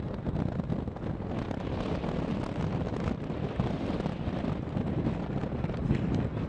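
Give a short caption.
Wind rumbling on the microphone over indistinct, overlapping voices of football players talking.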